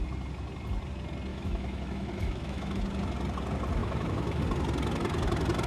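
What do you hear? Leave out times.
Railway locomotive running.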